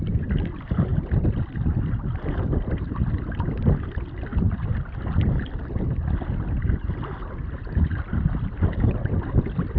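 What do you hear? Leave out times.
Kayak paddle strokes splashing in the sea and water washing along the hull, under a gusty rumble of wind buffeting the microphone.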